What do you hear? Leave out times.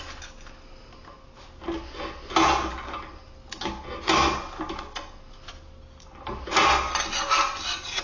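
Hand-lever bench shear cutting steel sheet in short strokes.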